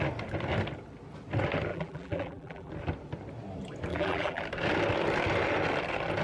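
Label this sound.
water splashing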